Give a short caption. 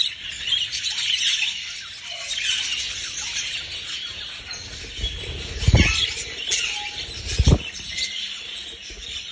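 Budgerigars chattering and warbling, a dense run of quick high chirps and trills.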